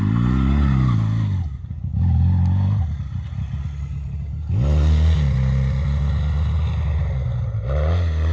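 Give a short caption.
ATV engines revving up and falling back again and again.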